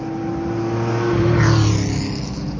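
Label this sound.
race car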